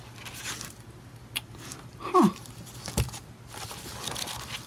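Pages of an old hardback book being turned and riffled, with soft paper rustles. About halfway through there is a short falling vocal sound from a woman, the loudest thing here, followed a moment later by a single light tap.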